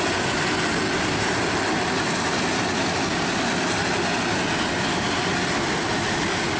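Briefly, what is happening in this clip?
Yanmar AW82V rice combine harvester running close by: a steady din of engine and threshing clatter.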